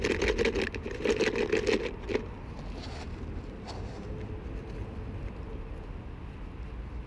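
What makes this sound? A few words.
handling noise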